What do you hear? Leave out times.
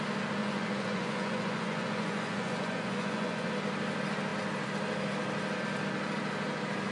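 Ford 7610 tractor's turbocharged diesel engine running steadily at a constant speed.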